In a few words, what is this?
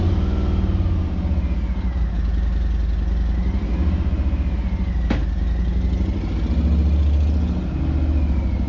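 motorcycle engine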